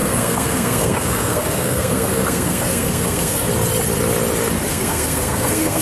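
Motorcycle engines running while riding in traffic, with wind rushing over the helmet-camera microphone.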